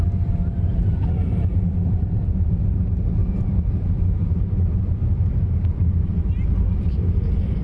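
Steady low rumble of a car driving slowly, heard from inside the cabin: engine and road noise.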